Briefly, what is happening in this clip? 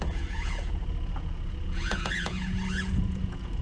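Steady wind and water noise around a small boat drifting on open water.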